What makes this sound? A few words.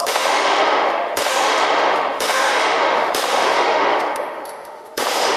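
pistol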